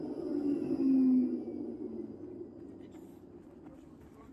Soundscapes > Urban
final tram 11
finland, tram